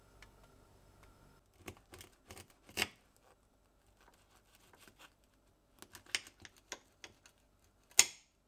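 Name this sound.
knife cutting pastry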